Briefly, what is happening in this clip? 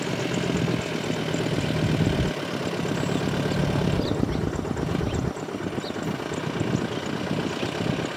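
Yanmar YM357A tractor's diesel engine running steadily while it pulls a rotary tiller through a flooded rice paddy. Its low hum changes character a few times.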